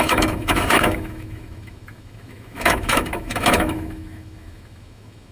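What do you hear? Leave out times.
In-shell peanuts rattling and knocking against the wire mesh of a peanut feeder as a blue jay pecks at them and tugs them loose. The sound comes in irregular bursts of sharp clatters.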